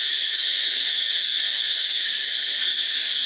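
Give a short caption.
Steady, unbroken high-pitched insect chorus, like cicadas or crickets, with faint small smacking ticks of puppies suckling underneath.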